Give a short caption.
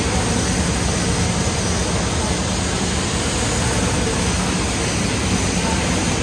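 Steady, even rushing background noise of a large fabrication workshop, with no distinct knocks, tool strokes or voices.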